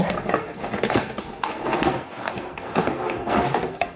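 Cardboard toy box and loose plastic parts being handled and moved about: irregular rustling, taps and knocks.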